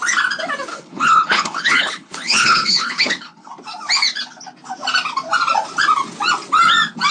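A cornered rodent squealing in distress: rapid runs of short, high, arching squeals, with a brief pause about halfway through, as it is chased and swatted with a slipper.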